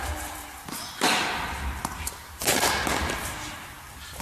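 Tennis ball struck by rackets in a rally on an indoor court: two clear strikes about a second and a half apart, the second the loudest, with fainter ball sounds between, each ringing out in the hall's echo.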